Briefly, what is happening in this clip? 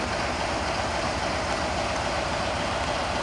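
Dongfeng 4C (DF4C) diesel-electric locomotive standing and idling, its 16-cylinder diesel engine running in a steady, even drone that does not change in pitch or level.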